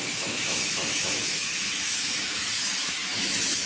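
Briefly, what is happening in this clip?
Oxy-LPG brazing torch flame hissing steadily as it heats a copper pipe.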